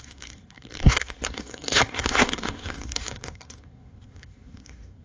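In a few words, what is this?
cellophane wrapper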